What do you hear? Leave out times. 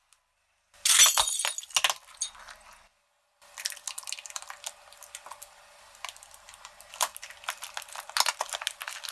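Objects crushed one after another under a car tyre: a toy plastic ukulele, a rubber chicken toy and a red jelly. Each gives a dense run of cracking, snapping and crunching, and short silences fall between them.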